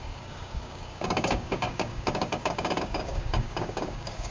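A truck's engine rumbling low while, from about a second in, a run of irregular crunches and cracks comes from the stuck truck's tyre and underbody grinding on rock, stones and soft dirt.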